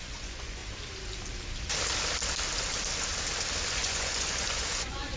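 Steady hiss of heavy rain falling. It turns louder and brighter about two seconds in and eases back near the end.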